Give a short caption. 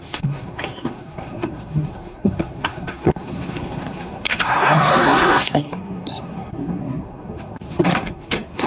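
Clicks and knocks from objects being handled and set down.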